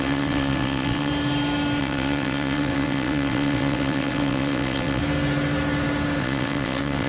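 CNC router spindle running with a steady whine as an O-flute upcut bit lightly trims the rough edge off a sheet of HDPE plastic.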